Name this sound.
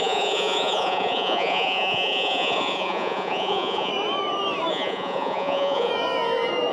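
crowd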